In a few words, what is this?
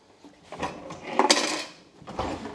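kitchenware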